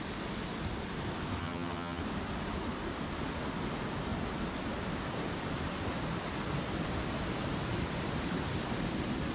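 Waterfall and small cascades pouring over rocks: a steady, unbroken rush of falling water.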